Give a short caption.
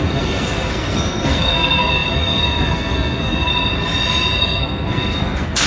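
A TER electric train moving away on curved track, its wheels squealing with several high steady tones that swell and fade over a low rolling rumble.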